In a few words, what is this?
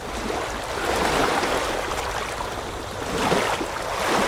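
water lapping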